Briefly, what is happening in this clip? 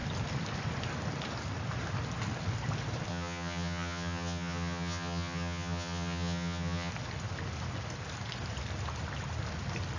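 Steady rain falling, with many individual drops ticking through the constant patter and a low rumble underneath.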